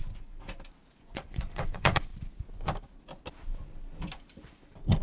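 Screwdriver working the screws out of a cassette mechanism's metal mounting plate: a scattered run of small clicks and ticks, with a louder cluster of knocks near the end.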